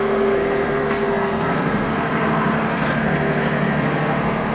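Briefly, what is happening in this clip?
Renault Ares 640 tractor's diesel engine running at a steady pitch, heard from inside the cab, as the tractor drives over the grass silage clamp to pack it down.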